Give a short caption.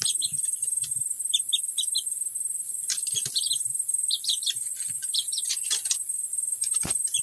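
Short, high bird chirps in small clusters of two to four, over a steady high whine, with scattered light clicks and rustles from woven palm fronds being handled.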